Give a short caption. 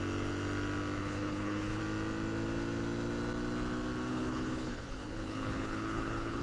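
Yamaha TT-R250's single-cylinder four-stroke engine running steadily at road cruising speed, heard from the rider's position with wind noise on the microphone.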